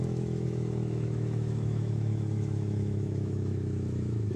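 Yamaha R15 V3's 155cc single-cylinder engine running through an aftermarket R9 racing exhaust while the bike is ridden, holding a nearly steady engine speed.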